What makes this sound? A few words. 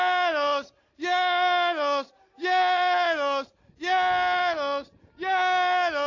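chanting fan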